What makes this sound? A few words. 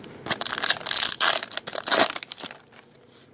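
card pack wrapper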